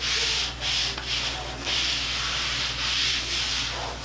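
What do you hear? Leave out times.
A self-tanning mitt rubbed over bare skin in repeated back-and-forth strokes, making a soft swishing that comes in quick runs and longer sweeps.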